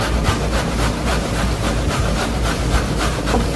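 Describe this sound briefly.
A carrot being grated on a four-sided stainless steel box grater: quick, rhythmic rasping strokes.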